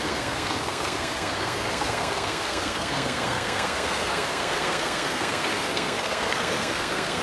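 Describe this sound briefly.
Shallow mountain stream rushing steadily over rocks.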